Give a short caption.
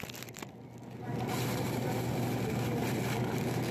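Thin plastic produce bag crinkling and rustling as it is handled and filled, with many short crackles, over a steady low hum.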